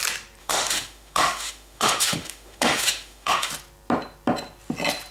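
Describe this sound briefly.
Dry cherry wood being struck with a steel-bladed tool on a wooden chopping stump, roughing out a spoon blank.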